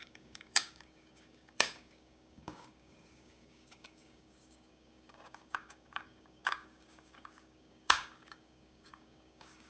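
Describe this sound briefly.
Hands handling a camera lens and its plastic caps, a scattering of sharp clicks and taps.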